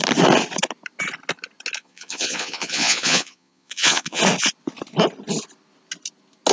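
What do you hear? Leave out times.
Battery-powered Tomy/Trackmaster toy train running on plastic track, clattering in irregular bursts with short silent gaps between them.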